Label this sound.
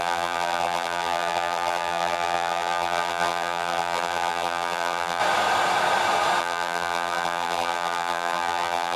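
hair dryer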